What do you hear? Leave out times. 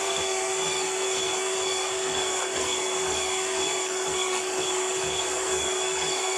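Electric hand mixer running steadily, its beaters creaming butter and sugar for a cake in a glass bowl.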